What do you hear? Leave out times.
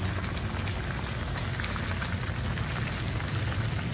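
Pan of snake and leaf soup boiling on the stove: a steady bubbling hiss.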